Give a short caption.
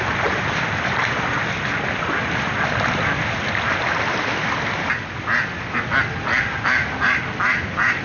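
Seawater flooding through house compounds, rushing and pouring over a compound wall as a steady hiss of water.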